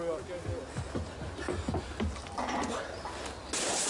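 Men shouting faintly outdoors, with scattered knocks and a low rumble. Near the end a loud, even hiss comes in suddenly.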